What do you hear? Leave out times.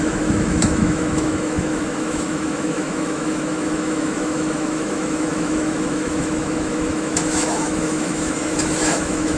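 Black plastic spatula stirring vegetables in a nonstick wok.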